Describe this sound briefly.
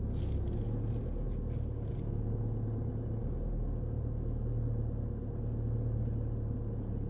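Car engine idling with a low steady hum while the car creeps slowly into a parking space.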